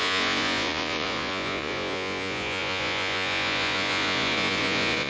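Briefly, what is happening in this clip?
John Deere 2955 tractor's six-cylinder diesel engine idling steadily.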